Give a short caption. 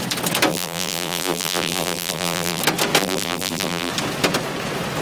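Heavy storm rain pelting the glass and roof of a car, heard from inside the cabin.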